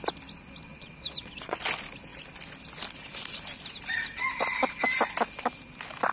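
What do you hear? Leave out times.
Mother hen clucking among her chicks.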